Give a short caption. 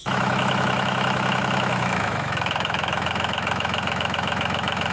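A motor running steadily in three stretches.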